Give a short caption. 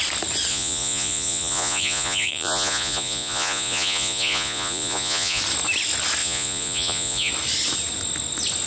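Steady high-pitched insect chorus running throughout, with many short bird chirps and calls scattered over it.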